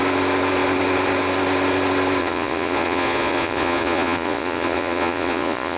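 Kawasaki ZX-7R inline-four engine running at a steady road speed. Its steady, unchanging drone and whine sit over wind and road noise.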